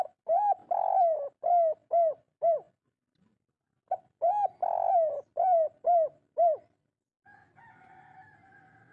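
Spotted dove cooing two full phrases. Each opens with a short note and two longer drawn coos and ends in three short quick 'kuk' notes, the three-note ending that dove keepers call 'kuk 3'. Near the end comes a fainter, steadier drawn-out sound.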